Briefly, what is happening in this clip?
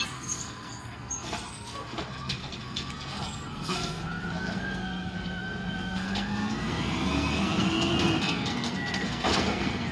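A Peterbilt 320 garbage truck's engine revving up and falling back several times as it powers the hydraulics of its Amrep automated side-loader arm through cart pickups. Metallic clanks come through.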